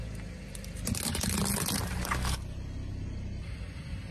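Car tyre rolling over plastic tubs of slime, cracking and crushing them in a dense run of cracks lasting about a second and a half, over the low rumble of the car's engine.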